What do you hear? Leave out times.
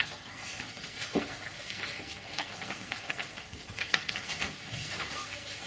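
Sheets of paper rustling and crinkling as forms are handed out and taken, with scattered small clicks and knocks of handling in a classroom.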